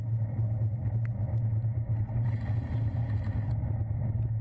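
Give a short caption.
Steady, loud low rumble of wind and road vibration picked up through a handlebar-mounted GoPro Hero 2 on a bicycle riding over wet pavement.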